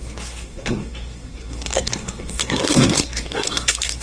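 Foil Pokémon booster-pack wrapper being handled and torn open, crinkling in quick crackles that pick up about halfway through.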